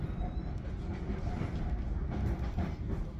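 GT6NU low-floor tram running along its track, heard from inside the car: a steady rumble of wheels on rail with scattered clicks and clatter over the rail joints.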